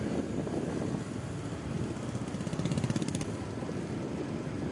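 A motorcycle engine running close by, a steady pulsing rumble, with a brief run of rapid ticking about three seconds in.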